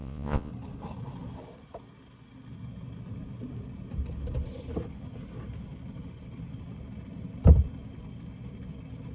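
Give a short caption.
Kitchen cookware being handled on a stovetop: several separate knocks and clinks.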